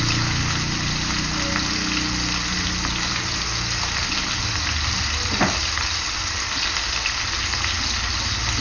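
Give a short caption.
Diced pork sizzling steadily as it fries in a steel wok on a gas burner.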